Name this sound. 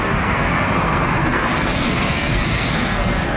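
road traffic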